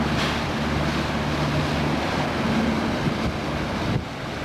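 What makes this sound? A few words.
boat engine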